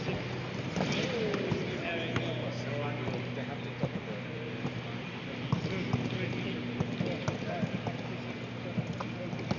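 Footballs being kicked and struck on a pitch, sharp thuds at irregular intervals with two close together around the middle. Distant shouting voices and a steady low hum run underneath.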